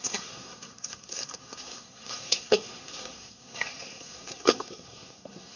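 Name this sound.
fire preparation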